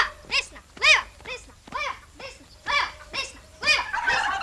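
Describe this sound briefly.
Domestic turkeys gobbling.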